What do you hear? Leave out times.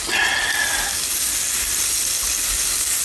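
Sliced salami frying slowly in a pan that is not very hot, a faint steady sizzle.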